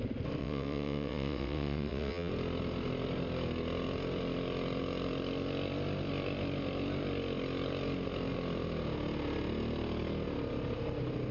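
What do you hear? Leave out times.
Quad bike engine running close to the microphone, its pitch rising and falling as the throttle opens and closes.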